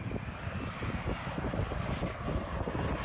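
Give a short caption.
Jet airliner with its landing gear down passing low overhead on landing approach.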